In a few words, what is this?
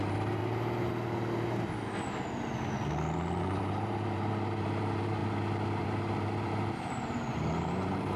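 truck engine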